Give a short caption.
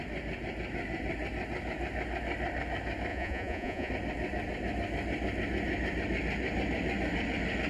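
ALCO diesel locomotive hauling a passenger train, its engine and the rail noise growing steadily louder as it approaches.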